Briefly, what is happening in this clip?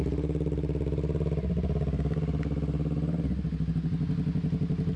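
Motorcycle engines running at low revs close by, with a steady throbbing pulse.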